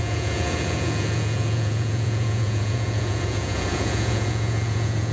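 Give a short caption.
Kansas City Southern GE ES44AC diesel-electric locomotives passing close by, their engines running with a steady deep rumble.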